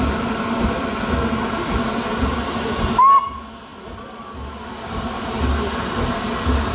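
The Flying Scotsman, an LNER A3 Pacific steam locomotive, standing with steam hissing steadily. About three seconds in there is one short, very loud whistle toot, after which the hiss drops and slowly builds back.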